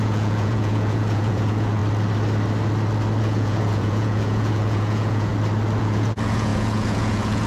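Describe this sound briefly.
New Idea Uni Harvester corn picker running steadily in the field: a loud, even engine and machinery drone.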